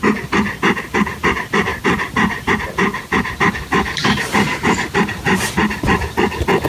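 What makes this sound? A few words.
dog panting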